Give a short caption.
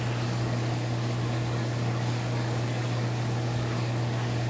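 A steady low hum with a faint even hiss, unchanging throughout; no distinct snips, clicks or knocks stand out.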